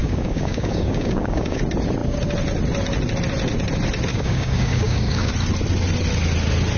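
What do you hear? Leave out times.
Ride noise from inside a moving open-sided vehicle: the engine running under a steady rush of wind on the microphone.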